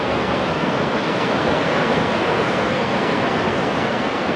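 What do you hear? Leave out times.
Pacific Ocean surf on a beach.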